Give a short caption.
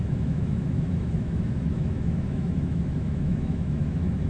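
Steady low rumble of an air conditioning unit running, unchanging throughout.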